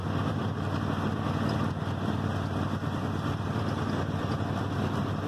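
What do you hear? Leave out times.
The 22-horsepower Kohler engine of a Toro 7000 series riding lawn mower, running steadily as the mower drives across the lawn.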